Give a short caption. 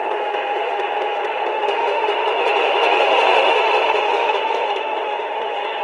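QSI Quantum sound decoder in an HO-scale Atlas Fairbanks-Morse Train Master playing diesel engine sound through the model's small speaker as the locomotive runs. A steady engine drone.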